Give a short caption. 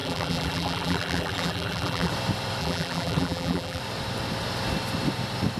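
Engine of the vehicle moving a grain auger, running steadily with a hum, with uneven low thumps and knocks throughout.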